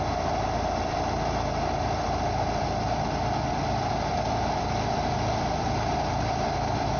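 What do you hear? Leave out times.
Bandit whole tree chipper's engine running steadily.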